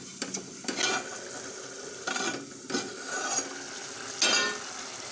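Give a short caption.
Chicken curry sizzling in an aluminium pot as it is stirred, the spoon scraping and knocking against the pot's sides at irregular intervals.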